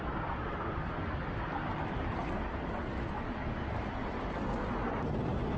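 Steady outdoor city noise: the rumble of road traffic on a multi-lane street, even throughout with no distinct events.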